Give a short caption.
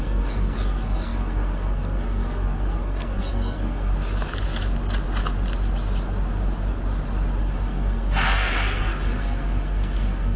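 Small birds giving short, high chirps now and then over a steady low rumble.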